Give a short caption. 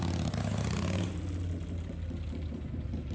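1978 Harley-Davidson Shovelhead V-twin running on its rebuilt S&S Super E carburettor, loud and steady.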